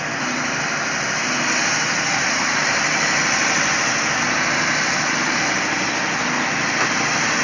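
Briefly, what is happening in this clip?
Diesel engine of a large four-track articulated tractor (Case IH Quadtrac) running steadily as it drives, heard at a distance under a steady hiss.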